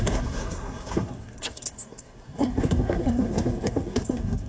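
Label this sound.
truck starter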